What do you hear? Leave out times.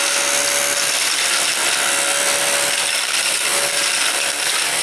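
1980s Command battery-operated mini vacuum cleaner running steadily, its small motor whining at a pitch that wavers a little. Its bristle brushes scrape over the wooden table as it picks up small bits of paper, with many little clicks.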